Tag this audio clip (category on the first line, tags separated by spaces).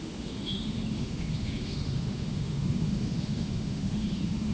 Soundscapes > Nature
phenological-recording sound-installation